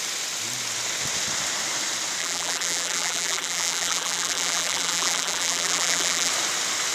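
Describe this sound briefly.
Heavy rain pouring steadily onto flooded rice paddies, an even hiss.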